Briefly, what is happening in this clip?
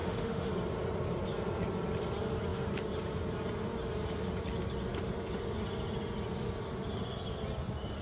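Honeybee colony buzzing as a steady hum around its exposed combs.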